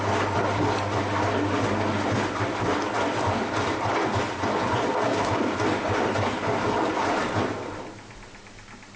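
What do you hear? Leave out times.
Front-loading washing machine turning its drum after the main wash, its motor humming steadily under the churning of wet, soapy laundry.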